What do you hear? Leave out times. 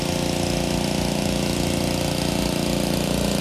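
Pressure washer running steadily, driving a foam cannon that sprays foam onto a car.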